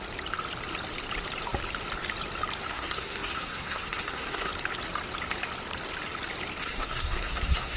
Cipressa, Imperia, Italien - Small stream in the mountains
Small stream in the mountains of Liguria. Later on you hear church bell.